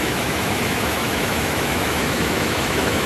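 Small waterfall spilling between boulders into a rocky stream: a steady rush of falling and flowing water.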